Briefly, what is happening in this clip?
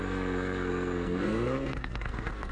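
Mini John Cooper Works' turbocharged four-cylinder through a JCW Pro exhaust, heard right at the twin tailpipes while driving. It crackles and pops on the overrun, settles into a steady drone.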